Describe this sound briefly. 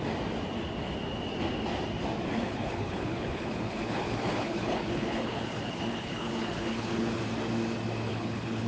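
An R160 subway train pulls into an underground station. It runs in with a loud rumble and wheel clatter over the rail joints, settling into a steadier, quieter rolling rumble as it slows.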